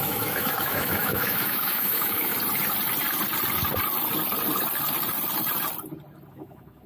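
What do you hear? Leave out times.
Spring pull-down faucet spraying water into a stainless steel sink: a steady hiss and splash of the spray on the metal, with three short thumps along the way.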